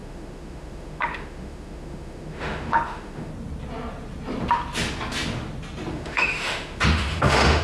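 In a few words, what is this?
dripping liquid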